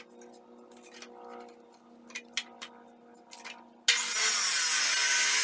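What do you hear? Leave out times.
Abrasive chop saw cutting steel flat bar.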